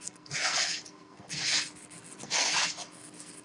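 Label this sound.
dough mixing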